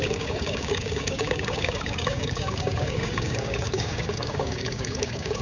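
Small tabletop fountain set among miniature rocks: water trickling and splashing steadily into its basin.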